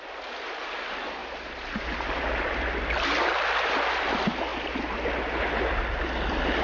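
Water rushing and splashing along a moving boat's hull, fading in at the start and surging louder twice, over a steady low rumble.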